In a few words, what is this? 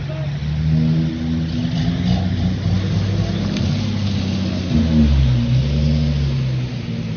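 car engine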